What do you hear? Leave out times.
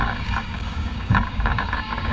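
Reverberant sports-hall noise during an indoor volleyball rally: a steady rumble of players and spectators.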